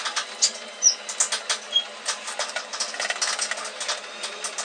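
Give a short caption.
Plastic laptop casing being handled and wiped by hand: irregular clicks, taps and light clatter of plastic parts on a hard surface, with a few short high chirps.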